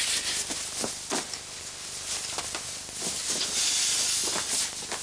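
Steady hiss with a few short knocks and soft rustles.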